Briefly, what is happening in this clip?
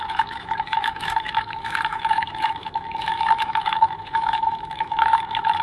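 Electric mobility scooter with solid tyres running over rough asphalt: a steady motor whine with constant rattles and knocks from the hard tyres.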